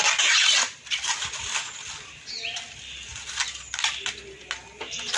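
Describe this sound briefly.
Copper winding wire being pulled and unwound off a transformer coil by hand.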